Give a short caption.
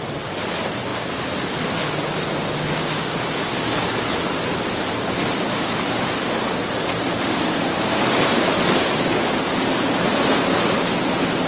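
Powerboats running through rough water: a steady engine drone under the rush of spray and waves against the hulls, with wind buffeting the microphone.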